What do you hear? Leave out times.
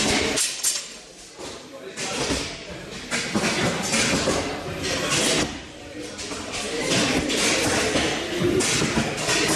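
Indistinct voices in a large echoing hall, with a few sharp thuds of arrows striking a foam target boss.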